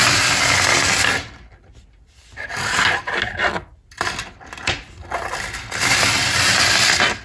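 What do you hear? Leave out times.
A AAA battery with neodymium magnets on its ends driven through a bare copper wire coil, rattling and scraping along the turns as it travels.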